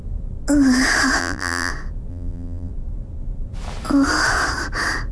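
A young female voice giving two soft, breathy sighs about three seconds apart, each beginning with a brief hum of voice.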